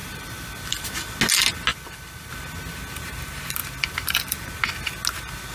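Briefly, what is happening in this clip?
Small scattered clicks and crackles of copper foil shielding tape being picked at with a needle and peeled back off a circuit board.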